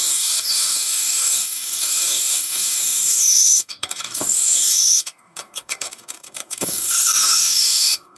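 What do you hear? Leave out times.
Power tool working the steel base plate of a wrecker boom.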